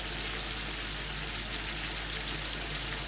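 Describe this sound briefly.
Pieces of wild mallard duck simmering and sizzling in a frying pan as their cooking water boils off: a steady bubbling hiss with fine, scattered crackles.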